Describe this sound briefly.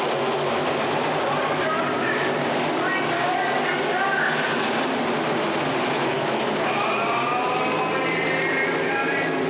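A field of winged dirt-track sprint cars racing, their V8 engines running at high revs in a loud, steady drone that wavers as the cars circle the oval.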